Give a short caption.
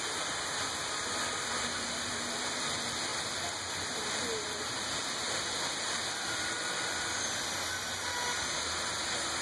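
Steady rain pouring down over a busy street, with traffic and a few short car-horn toots.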